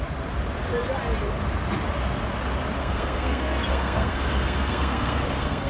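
A motor vehicle's engine idling with a steady low rumble, under faint, indistinct voices from the street.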